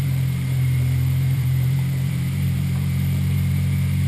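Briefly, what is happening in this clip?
Polaris RZR side-by-side's engine idling steadily, a low even hum heard from inside the cab.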